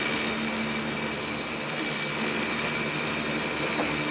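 Hakone Tozan Cablecar running on its rails: a steady mechanical running noise with a constant low hum and a thin high whine.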